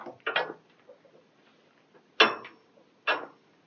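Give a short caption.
Steel shipping-container doors and their locking bars being worked open.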